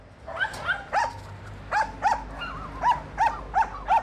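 Dog barking over and over in short, high yelping barks, starting about half a second in and settling into a steady run of about three a second.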